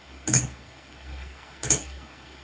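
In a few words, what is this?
computer mouse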